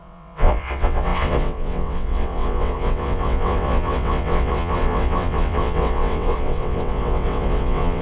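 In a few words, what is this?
engine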